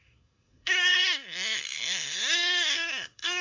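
A baby vocalizing in high-pitched, happy squeals: one long call gliding up and down in pitch, starting about half a second in, then a short break and a second call near the end.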